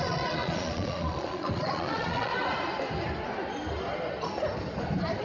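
Indoor volleyball rally: several sharp hits of the ball and its impacts, over a steady murmur of players' and spectators' voices, echoing in a large gymnasium.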